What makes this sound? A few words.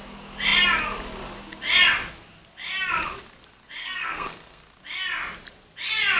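cat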